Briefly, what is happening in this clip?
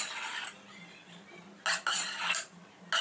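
Metal spoon scraping and clinking against a metal pot and a stainless steel plate as food is served, in three separate spells of clatter.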